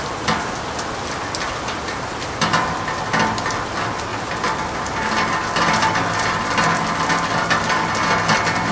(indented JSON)
{
  "title": "Poznan, balcony - baking sheet",
  "date": "2017-07-28 11:28:00",
  "description": "rain drops drumming on a baking sheet (sony d50)",
  "latitude": "52.46",
  "longitude": "16.90",
  "timezone": "Europe/Warsaw"
}